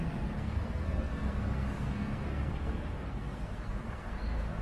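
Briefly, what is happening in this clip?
Road traffic at a busy intersection: car and truck engines and tyres making a steady low rumble.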